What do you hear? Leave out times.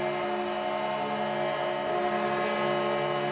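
Utica Comets' hockey goal horn sounding one long, steady blast, a chord of several held tones.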